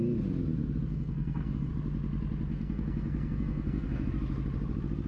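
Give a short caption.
Benelli 600i's inline-four engine running steadily while the motorcycle is ridden.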